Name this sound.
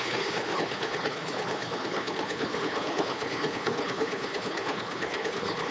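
lathe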